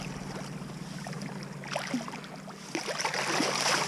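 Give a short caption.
Sea water splashing and washing over shore rocks as a hooked pollack is handled in the shallows.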